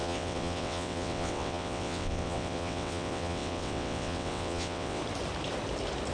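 A dog licking and chewing small bits of food off a woven rug: scattered wet clicks and smacks over a steady hiss.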